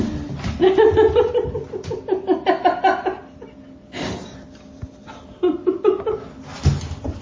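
A person giggling softly in quick short bursts, in two spells, with a breathy exhale between them.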